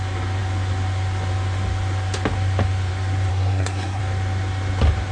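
Steady low drone of the sailboat's engine while motoring, with a few light clicks and knocks of plastic food containers being handled in the galley.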